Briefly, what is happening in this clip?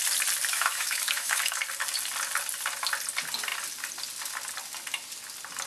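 Breaded pork cutlet (tonkatsu) deep-frying in hot oil in a pot, a dense crackling sizzle.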